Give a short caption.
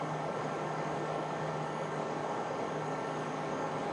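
Scharmann Heavycut 4.2 ram-type floor boring and milling machine running: a steady low hum with several constant higher tones over an even mechanical hiss, unchanging throughout.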